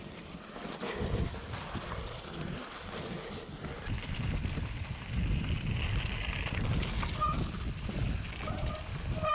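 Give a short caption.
Mountain bike rolling fast down a snowy forest trail: wind rushing over the action-camera microphone and the tyres and frame rumbling and rattling over the ground.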